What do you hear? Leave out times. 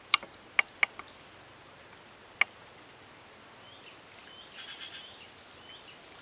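Steady high-pitched drone of insects in tropical streamside vegetation, with a handful of sharp clicks scattered through it.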